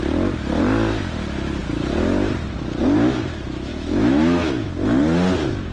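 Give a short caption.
Dirt bike engine running hard in an off-road race.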